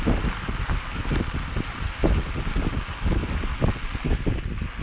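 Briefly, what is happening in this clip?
Wind buffeting the camera's microphone during a mountain bike ride down a dirt trail, over the rumble of the tyres on dirt. Frequent short knocks and rattles from the bike come as it goes over bumps.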